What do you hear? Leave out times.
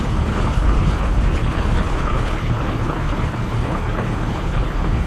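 Class 142 Pacer diesel railbus standing with its underfloor diesel engine idling, a steady low rumble.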